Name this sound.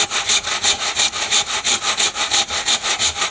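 hand tool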